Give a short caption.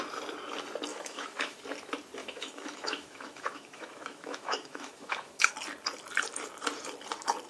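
Close-miked chewing and mouth noises of a person eating, many small wet clicks and smacks.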